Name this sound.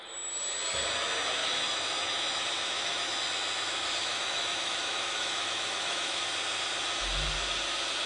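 hydraulic pump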